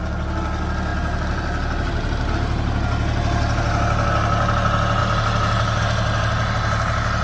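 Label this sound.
skid steer loader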